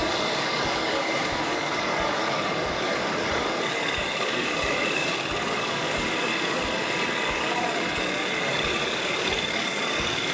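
Hegner wood lathe running with a wooden blank spinning as a hand-held gouge cuts it: a steady motor whine over the hiss and scrape of the cut, with a soft low thump repeating about twice a second.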